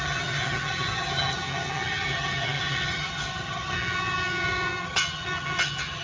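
Many horns tooting and held over the rumble of a dense crowd of motorbike engines, some tones wavering up and down. A few sharp bangs come near the end.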